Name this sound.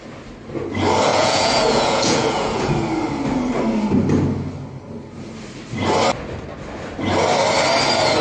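balloon pump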